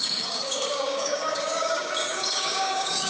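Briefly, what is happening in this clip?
Basketball bouncing on a wooden sports-hall floor during live play, a couple of sharp knocks among the general court noise, with players' voices calling out.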